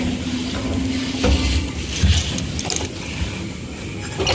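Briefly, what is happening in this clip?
Footsteps going up a staircase, with irregular low knocks and a few clicks.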